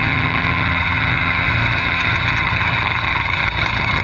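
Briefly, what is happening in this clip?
Light aerobatic plane's piston engine and propeller droning steadily, heard from inside the cockpit.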